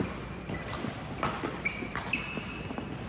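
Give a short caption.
Badminton rally.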